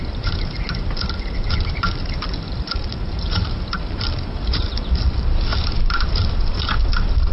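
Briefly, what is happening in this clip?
Birds pecking seed on a wooden platform feeder: a running patter of small clicks, with a handful of short bird calls scattered through.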